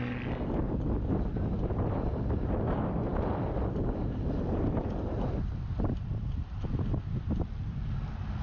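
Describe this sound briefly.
A propeller aeroplane flying overhead.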